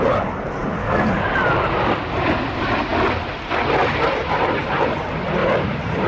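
Dassault Rafale C fighter jet flying a display pass, its twin Snecma M88 turbofans giving a loud, rough jet roar with a ragged crackle that swells and eases as it banks away.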